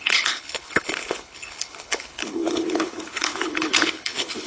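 A sheet of paper crinkling and crackling as it is folded by hand into accordion pleats, with a run of short sharp crackles as the creases are pressed in.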